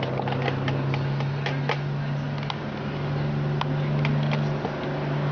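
Scattered light clicks and ticks of the stopped chainsaw's metal and plastic parts being handled, over a steady low hum.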